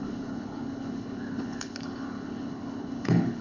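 A camera-flash circuit hidden inside a Magic 8 Ball fires with a single sharp click about halfway through, followed by the faint high whine of its capacitor recharging, rising in pitch. Near the end comes one louder knock as a hand takes hold of the hard plastic ball on the wooden table.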